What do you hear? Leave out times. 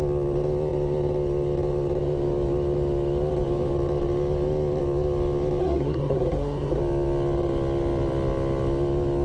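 Off-road vehicle's engine running at a steady cruising throttle while driving across sand dunes.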